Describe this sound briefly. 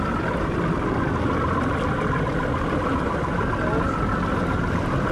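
Motorboat running steadily under way, its engine and the hull's rush through the water blending into a continuous, even noise.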